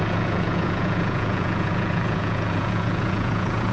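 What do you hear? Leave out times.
Engine of a front-loader tractor running steadily, heard from the operator's seat.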